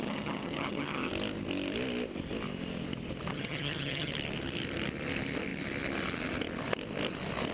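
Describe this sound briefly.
A 50cc youth motocross bike's engine, heard close from the rider's helmet, revving up and down continuously with the throttle as it is raced over a dirt track.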